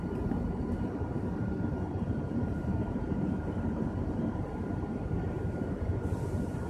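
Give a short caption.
Steady rumble of workshop machinery.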